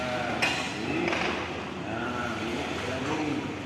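Indistinct voices, several short calls with no clear words, over a steady low background noise.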